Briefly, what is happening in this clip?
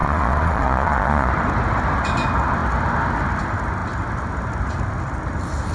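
Steady outdoor background rumble like distant road traffic.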